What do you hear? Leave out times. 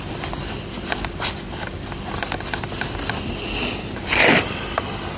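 Plastic air filter cover of a Shindaiwa T270 trimmer being handled and fitted against the engine housing: light scraping and rustling, with a few sharp plastic clicks and knocks.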